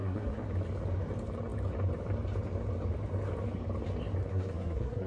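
Chicken biryani broth with rice boiling steadily in an open Instant Pot, a continuous even bubbling.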